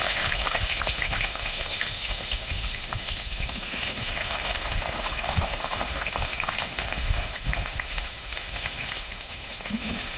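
Potato pieces frying in hot oil in a kadai: a steady sizzle full of fine crackles that starts suddenly and slowly eases off.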